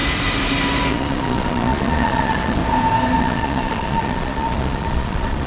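Misting nozzles of an automatic balcony watering system spraying with a steady hiss that cuts off about half a second in, over a continuous rushing noise with a steady whine and a low hum.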